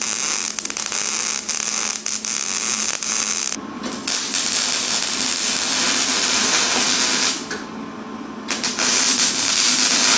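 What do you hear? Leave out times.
Electric arc welding on steel: the arc crackles and buzzes steadily.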